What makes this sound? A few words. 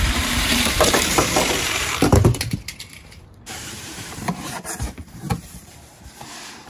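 toy cars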